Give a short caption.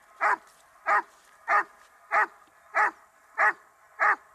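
Dobermann barking steadily at a protection-sport helper holding a bite sleeve, the hold-and-bark of IGP protection work.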